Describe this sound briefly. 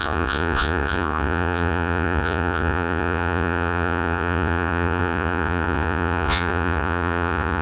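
Sharp clicks and taps in small clusters.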